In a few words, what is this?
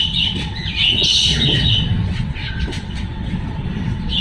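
kite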